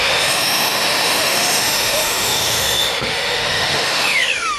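Delta 10-inch compound miter saw running at full speed and cutting through a wooden 2x4. About four seconds in, the trigger is let go and the motor whine falls as the blade winds down.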